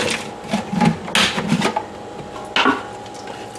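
Countertop food processor running on a pulse and cutting off just after the start; then a few sharp plastic clicks and knocks as its lid and bowl are unlocked and lifted off the motor base.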